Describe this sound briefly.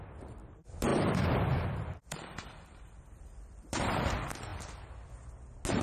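Firecrackers exploding one after another.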